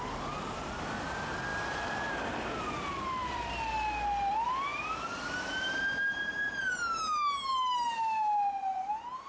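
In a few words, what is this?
police siren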